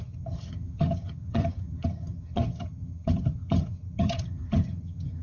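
Glue stick rubbed over paper in short strokes, a brief scrape with each pass, about two a second.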